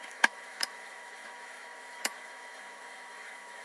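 Handling sounds from working bread dough over a metal baking sheet: three short sharp clicks, the loudest about half a second in, over a steady background noise with a faint steady whine.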